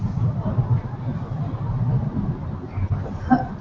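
Low, fluctuating rumbling background noise on an open video-call line while a reply is awaited, with a faint short sound about three and a half seconds in.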